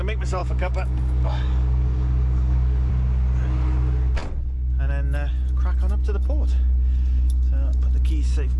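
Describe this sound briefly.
Diesel engine idling with a steady low drone.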